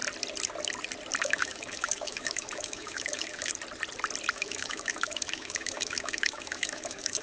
Saint-Cierge-la-Serre, France - Small stream
In an underground mine and just near the entrance, a small stream makes a soft sound.
23 April 2016, ~13:00